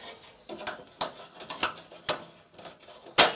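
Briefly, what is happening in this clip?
Irregular clicks, knocks and clatter of a PowerMac G4 case being taken apart by hand: a screwdriver working at its screws, and its panels being lifted off and set down.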